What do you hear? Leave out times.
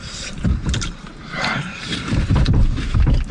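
A man breathing hard and puffing air through his mouth from the burn of very hot chicken wings, with a few clicks of handling noise.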